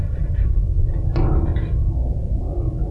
Oscar's Loop, Bentonville, Arkansas, USA - Coler Fence
Recording from 2 contact mics attached to wire fence just off Oscar's Loop Trail in Coler Mountain Bike Preserve.